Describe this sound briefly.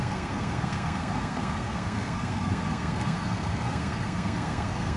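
A steady low rumble with a hiss over it, unchanging throughout, and a few faint scrapes and taps of a wooden spoon stirring food in a stainless steel pot.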